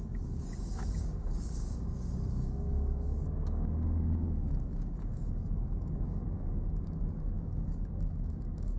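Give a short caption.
Car cabin noise while driving: a steady low rumble of engine and tyres on a wet road.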